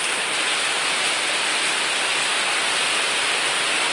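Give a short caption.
Steady rain pouring down, an even, unbroken hiss of water falling on roofs and the garden.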